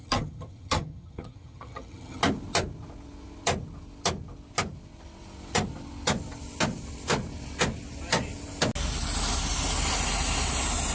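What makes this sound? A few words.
hammer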